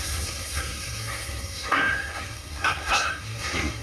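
Shrimp curry sizzling in an aluminium pot as milk is poured into the hot spice paste, over a steady low hum. A metal spatula knocks and rings against the pot three times, about two seconds in and twice near three seconds.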